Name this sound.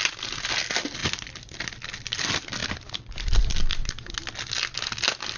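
card pack wrappers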